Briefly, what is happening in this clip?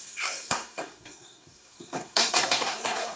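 A few short bursts of wordless human voice.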